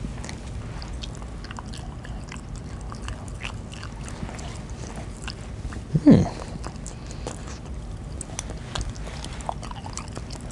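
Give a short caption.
A person chewing smoked oysters eaten from a tin with a fork. Small clicks of the fork on the tin are scattered through.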